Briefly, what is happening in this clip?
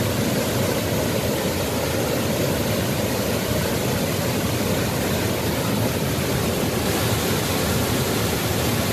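Steady rushing of a tiered waterfall cascading over rock ledges into a pool, heard close to its foot.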